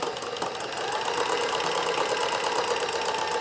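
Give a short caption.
Singer sewing machine running a Singer zigzag attachment with a cutwork blade needle, stitching steadily through fabric to cut the cross threads for drawn-thread work.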